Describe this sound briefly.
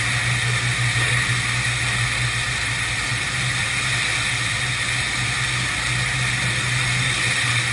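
A turkey fryer fire burning on a wooden porch.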